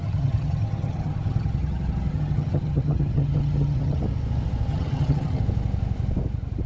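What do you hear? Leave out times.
Harley-Davidson motorcycle riding at low speed, its engine rumble mixed with heavy wind noise buffeting the camera microphone.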